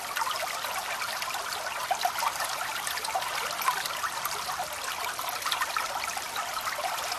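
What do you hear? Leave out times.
A small stream trickling and burbling steadily, with a constant patter of tiny splashes.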